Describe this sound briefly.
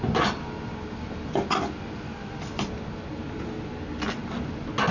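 Irregular short clinks and clicks of small metal tools being handled and set down on a repair bench, about eight in all.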